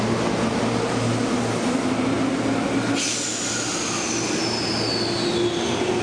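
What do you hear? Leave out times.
Seibu 6000 series electric train pulling into the platform and braking to a stop: rumbling wheels on the rails, with motor whine that shifts in pitch as it slows.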